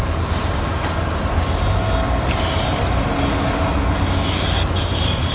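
Steady low rumble and hum beside a standing Amtrak Superliner passenger train, with faint steady whines over it, typical of idling locomotives and the cars' ventilation units.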